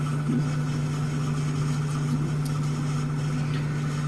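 Steady low mechanical hum with a constant pitch, unchanging throughout.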